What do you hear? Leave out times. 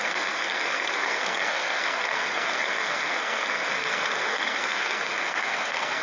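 Live audience applauding steadily after a stand-up comedy punchline.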